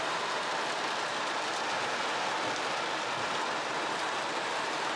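Heavy rain pounding on a car's roof and windshield, heard from inside the car as a loud, steady, dense hiss.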